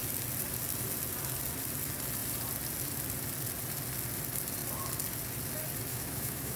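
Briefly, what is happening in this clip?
Young golden chanterelles, onion and chilies sizzling in bubbling oil and a little water in a wok. The sizzling is loud and even.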